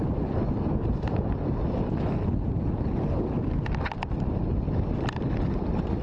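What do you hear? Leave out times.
Wind buffeting an action camera's microphone on a mountain bike riding fast downhill, over the steady rumble of tyres on a dirt trail covered in dry leaves. Scattered sharp clicks and knocks from the bike rattling over the rough ground.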